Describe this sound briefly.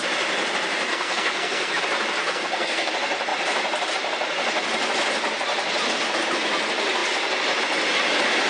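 Steam locomotive hauling a heavy freight train past at speed: its exhaust and the rumble and clatter of the wagons' wheels on the rails. The sound changes abruptly several times where separate passes are cut together.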